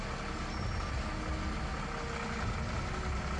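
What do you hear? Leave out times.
Mercedes-Benz Unimog truck's diesel engine running steadily.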